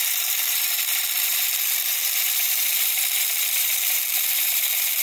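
PM Research No. 7 model steam engine running on steam, a steady whir with a hiss over it. Steam is escaping at a pipe joint where an O-ring has split.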